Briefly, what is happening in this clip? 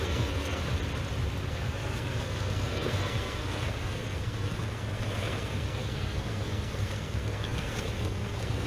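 Steady low wind rumble on the microphone, with small waves lapping against the pontoon boat.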